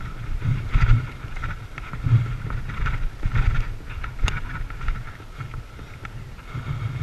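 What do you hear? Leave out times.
Mountain bike riding a rough dirt trail, heard from a bike- or rider-mounted camera: a continuous uneven rumble from the tyres and frame over the ground, with a faint steady whine and a few sharp knocks as the bike hits bumps.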